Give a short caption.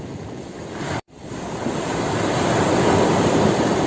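Small waves breaking and washing up a pebble beach.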